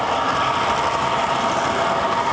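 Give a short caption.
Toy trains running on three-rail tinplate track: a steady whirring of electric motors and rolling wheels with a constant whine.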